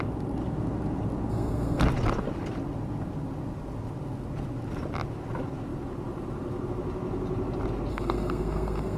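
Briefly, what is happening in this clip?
Car driving on a mountain road, its engine running steadily.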